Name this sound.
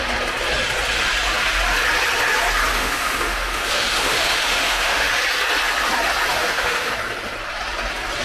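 model train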